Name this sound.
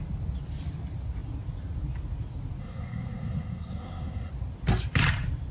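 bow and arrow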